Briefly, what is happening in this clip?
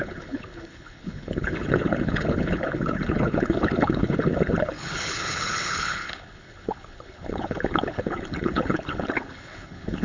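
Scuba regulator breathing underwater.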